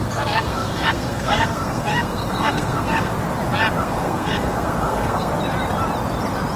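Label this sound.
goose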